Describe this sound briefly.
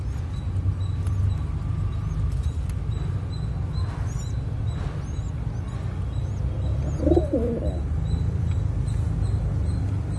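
Domestic pigeon giving low coos while feeding its squab beak-to-beak: a run of about a dozen short calls.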